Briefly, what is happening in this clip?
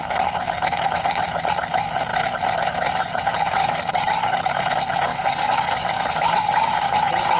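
Screaming gummy bear reaction: a fruit snack burning in molten sodium chlorate inside a glass test tube.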